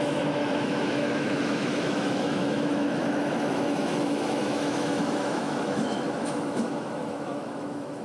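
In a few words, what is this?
train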